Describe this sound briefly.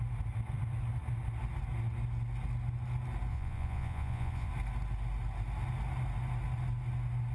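A car driving at speed on a race track, heard from a camera mounted low on its exterior. Engine, tyre and wind noise blend into a steady low rumble.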